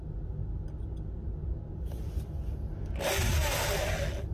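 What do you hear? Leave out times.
Power drill with a hole cutter boring through 5160 spring steel under cutting fluid.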